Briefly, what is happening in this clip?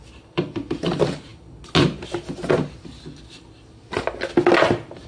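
Handling noise as a small plastic travel hair dryer and its cardboard box are picked up, turned over and set down on a wooden tabletop.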